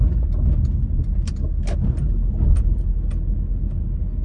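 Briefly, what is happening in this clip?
Low steady rumble of a car driving, heard from inside the cabin.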